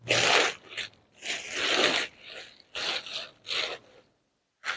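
Crinkly rustling and scraping of bags being handled, in about five separate bursts.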